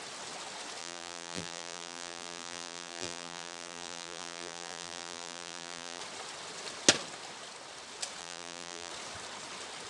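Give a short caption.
Axe splitting firewood.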